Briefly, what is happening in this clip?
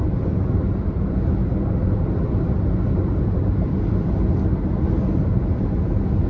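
Steady low rumble of a car on the move: engine and tyre noise from the road.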